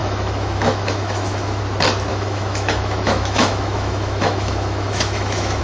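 Hands handling plastic toy packaging and a box: scattered light clicks and taps, with a quick cluster of louder knocks near the end as the box is lifted and moved. A steady low hum runs underneath.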